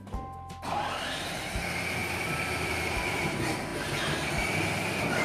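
Battery-powered ride-on toy truck driving on a concrete floor: its electric drive motors and gearboxes whine steadily while the plastic wheels rumble. The sound starts about half a second in and stops just before the end.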